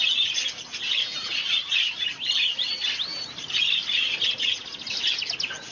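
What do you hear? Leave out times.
Parrot finches chirping busily: a continuous stream of short, high, thin calls, many overlapping without a pause.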